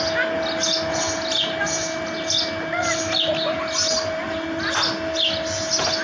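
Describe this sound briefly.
Birds chirping in short, quickly repeated notes over a steady low hum.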